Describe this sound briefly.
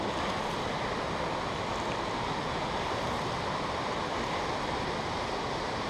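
Steady rush of water pouring through J. Percy Priest Dam's open gates into the tailrace.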